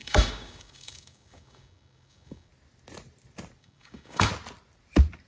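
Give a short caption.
Axe chopping into a rotten, moss-covered dead tree trunk.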